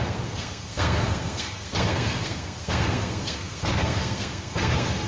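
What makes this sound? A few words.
forging hammer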